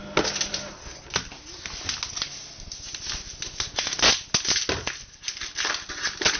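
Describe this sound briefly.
Paper and plastic packaging crackling and rustling, with small sharp clicks, as a pack of seed and grain bread flour is opened and tipped into a plastic mixing bowl.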